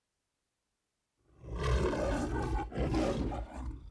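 The MGM logo's lion roar: a lion roaring twice, starting about one and a half seconds in, with a short break between the two roars and the second trailing off at the end.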